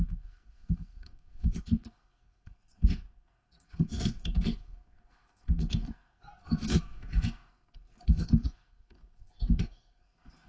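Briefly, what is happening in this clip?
Computer keyboard keystrokes and mouse clicks: irregular clusters of short, sharp clicks.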